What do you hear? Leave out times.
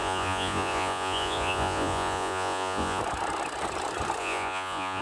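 Steady rushing noise of a bicycle on the move, tyres and air going past.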